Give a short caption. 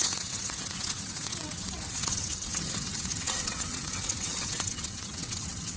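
Food sizzling on a barbecue grill, a steady hiss dotted with small crackles and pops.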